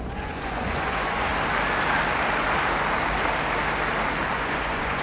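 Indoor arena crowd applauding. The clapping swells in about half a second in and holds steady.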